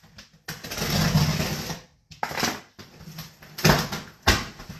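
Cardboard shipping box being handled: a scraping rustle lasting just over a second, then a few sharp knocks as the box and its contents are moved.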